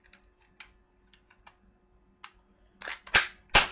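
M945 airsoft BB pistol being handled with its slide fitted and worked, freshly oiled: light clicks, then a quick run of sharp snaps near the end, the last two the loudest.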